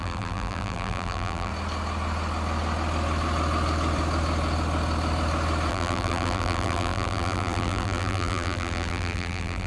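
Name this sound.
diesel engine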